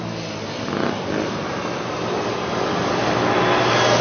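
Racing quad ATV engines running on the circuit, a steady buzzing drone that grows louder over the last second or so as the machines come nearer.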